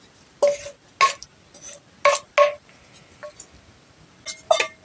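A spoon clinking and scraping against a frying pan while serving a saucy topping onto plates. There are a few sharp clinks with a short metallic ring, spaced out at first, then a quicker run of them near the end.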